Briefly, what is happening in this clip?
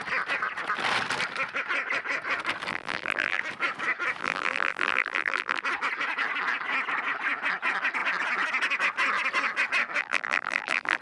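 A crowded flock of Pekin ducks quacking noisily and constantly as they are hand-fed.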